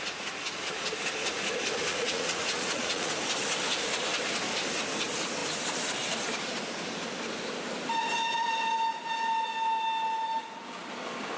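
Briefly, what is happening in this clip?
A train passing close by.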